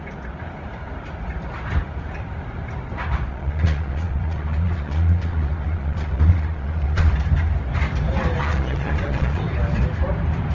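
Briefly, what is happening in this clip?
Airport people-mover tram heard from inside the car as it pulls away and picks up speed.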